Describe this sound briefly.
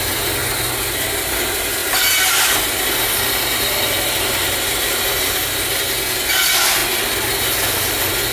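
Bandsaw running steadily, its blade cutting short lengths off a white plastic tube.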